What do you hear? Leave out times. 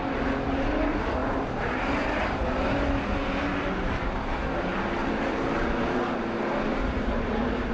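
A pack of street stock cars racing on a dirt speedway, several engines running hard together. Their pitch rises and falls as the cars power through the turns.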